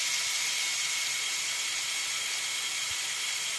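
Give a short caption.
Lego Technic 8258 crane truck's motor and plastic gear train whirring steadily as the crane boom raises and unfolds.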